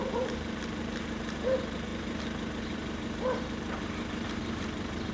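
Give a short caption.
An engine running steadily at idle.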